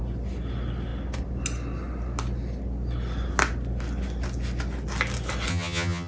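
Table knife sawing through the casing of a smoked sausage held with a fork, with sharp clicks of the blade and fork against a wooden cutting board, the loudest about three and a half seconds in.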